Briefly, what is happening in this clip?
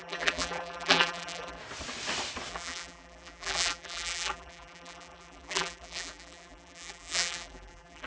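A brown paper shopping bag crinkles and rustles in irregular bursts as a soft top is pulled out of it, with quieter gaps between handlings.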